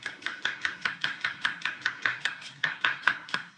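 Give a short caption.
Kitchen knife chopping small red onions on a plastic chopping board.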